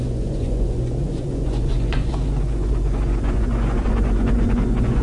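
A steady low rumbling hum that slowly grows louder, with faint rustles and light clicks of paper as the pages of a small book are opened and leafed through.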